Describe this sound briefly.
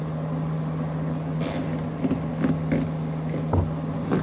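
Screwdriver loosening the hose clamp on a car's plastic air intake duct.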